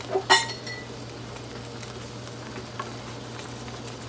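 A single sharp, ringing clink of a kitchen item, about half a second in, then a faint tick near the end over a low steady hum.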